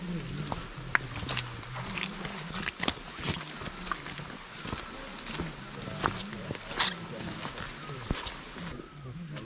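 Footsteps scuffing and clicking on a stony, leaf-covered forest trail, with low voices talking in the background. A steady rustling hiss drops away about eight and a half seconds in.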